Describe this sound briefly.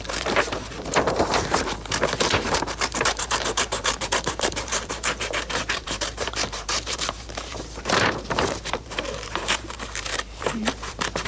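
Scissors cutting through a sheet of paper along a drawn outline, with quick irregular snips and the paper rustling as it is turned.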